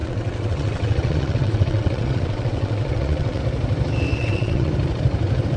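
A vehicle engine idling with a steady low rumble. A short high beep sounds once a little past the middle.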